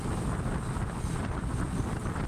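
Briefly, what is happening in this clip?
Honda Splendor NXG 100 cc motorcycle's single-cylinder four-stroke engine running at steady road speed, mixed with steady wind rush on the microphone.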